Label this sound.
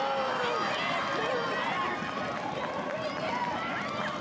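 crowd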